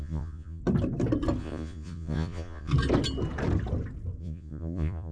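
Water slapping and sloshing against the hull of a small aluminium boat, with irregular knocks and rustles and two louder thumps about a half and two and a half seconds in.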